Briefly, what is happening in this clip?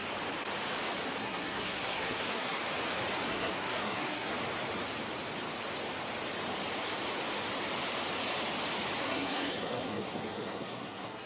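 Breaking ocean waves.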